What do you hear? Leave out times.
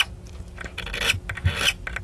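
Small hand file rasping in short, uneven strokes across a key blank held in a lock, starting an impressioning cut where the pin marks showed.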